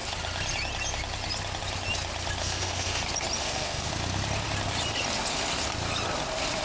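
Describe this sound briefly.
Engines running as a GAZ-66 truck tows a GT-SM (GAZ-34039) tracked carrier on a strap to bump-start it, because the carrier's battery is flat. The carrier's tracks clatter with a stream of fine ticks.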